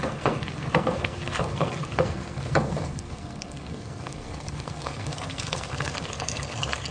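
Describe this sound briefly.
A pan of potatoes and vegetables frying while a spoon stirs it.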